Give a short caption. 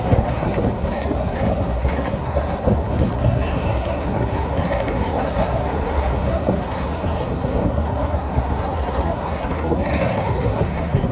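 Steady low rumble of a moving open-top double-decker tour bus and the dense city traffic around it, heard from the open upper deck.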